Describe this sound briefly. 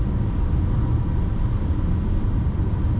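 Steady road and engine rumble of a moving car, picked up by a dashcam, with a faint steady tone above it.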